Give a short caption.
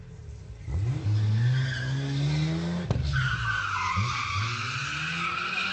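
Cars drifting through a coned gymkhana course: tyres squealing in long sustained screeches while the engines rev up and down.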